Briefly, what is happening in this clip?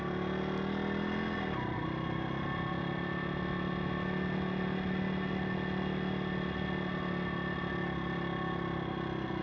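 A Stomp pit bike's YX 160cc single-cylinder four-stroke engine running on the move.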